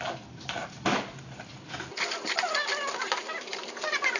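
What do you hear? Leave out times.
Spoons stirring and scraping a watery slime mixture in clear plastic tubs: a fast, uneven run of small clicks and scrapes.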